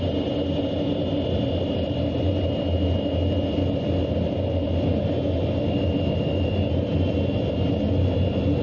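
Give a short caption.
Jet engine heard from inside the cockpit of a jet aircraft in flight: a loud, steady noise of engine and rushing air, with a thin high turbine whine over a low rumble.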